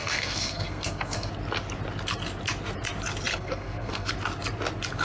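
Close-miked mukbang eating: a person biting into and chewing a large stuffed wrap, with a string of irregular sharp crackling clicks, a few a second.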